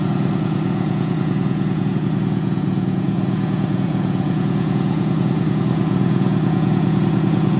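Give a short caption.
An 18-horsepower garden tractor engine idling steadily.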